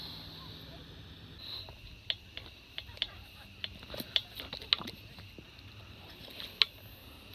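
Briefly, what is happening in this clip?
An angler moving over bank rocks and handling rod and reel.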